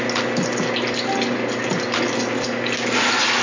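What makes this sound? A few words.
frying oil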